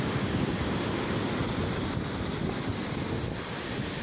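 Storm surf breaking, with foaming water washing up the beach. Wind buffets the microphone throughout.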